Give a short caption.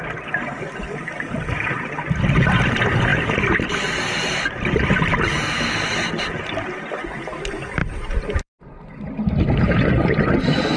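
Scuba divers breathing through their regulators underwater.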